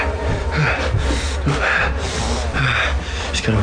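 A young man's gasping breaths, about one a second, over a low steady drone.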